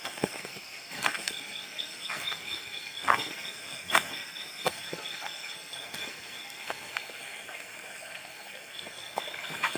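Night chorus of insects and frogs at a stream: steady high-pitched trilling, with a rapid chirping of about eight chirps a second that stops and starts. Scattered short knocks and scuffs of footsteps on stones sound through it.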